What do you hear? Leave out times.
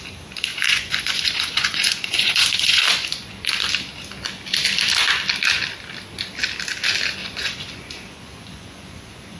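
Plastic wrapping of cheese slices crinkling and crackling in irregular bursts as the cheese is unwrapped and torn into strips.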